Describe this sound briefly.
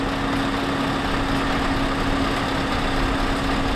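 Scania S520 truck's diesel engine idling with a steady hum.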